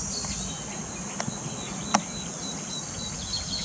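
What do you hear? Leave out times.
A steady high-pitched insect chorus.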